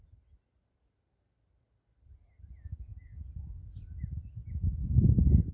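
Outdoor field recording in which wind buffets the microphone with a low rumble that rises about halfway through and is loudest near the end. A thin high chirp repeats about four times a second, and a few short bird chirps come in.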